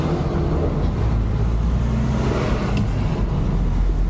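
Truck engine running steadily with road noise, heard from inside the cab while driving.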